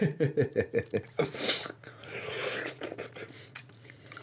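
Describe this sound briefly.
Close-up wet eating sounds of mango flesh being gnawed and sucked off the large seed.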